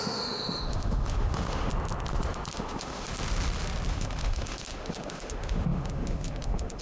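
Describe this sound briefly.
Fireworks going off. Scattered single bangs come first.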